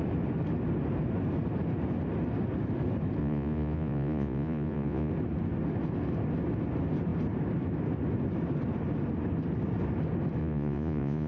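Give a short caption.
Steady cabin noise inside an Airbus A319 in its climb after takeoff: the engines and rushing air as an even, low-heavy drone.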